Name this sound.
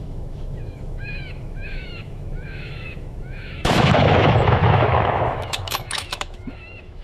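rifle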